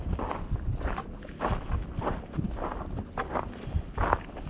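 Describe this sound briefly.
Footsteps crunching on a loose, rocky gravel trail at a steady walking pace.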